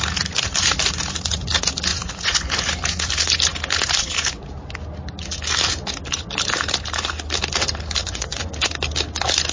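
Foil wrapper of a Pokémon card booster pack crinkling and being torn open by hand, in irregular crackles and rustles with a brief lull about halfway through.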